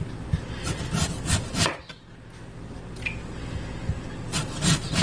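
Kitchen knife slicing through a raw potato onto a wooden cutting board: a series of short knocks as the blade goes through and meets the board, the sharpest about one and a half seconds in and two more close together near the end.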